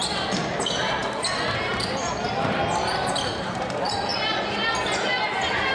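Basketball game on a hardwood gym floor: sneakers squeaking again and again as players cut and stop, a ball bouncing, and voices from players and spectators throughout.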